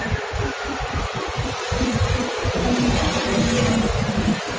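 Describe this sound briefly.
Low, uneven rumble of wind buffeting the microphone, over a steady hiss of outdoor street background noise.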